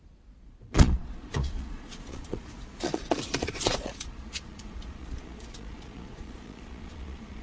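Handling noises inside a parked car: one loud thump about a second in, then a cluster of clicks and rattles around three seconds in, followed by scattered light ticks over a low steady hum.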